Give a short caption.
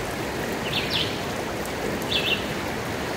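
Shallow river rushing steadily over a stony bed.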